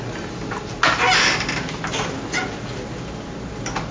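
A single short, sudden noise about a second in, fading within half a second, over faint room tone.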